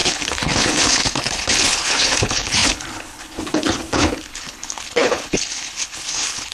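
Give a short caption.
A clear plastic bag crinkling as a radio-control transmitter is pulled from its small cardboard box and unwrapped.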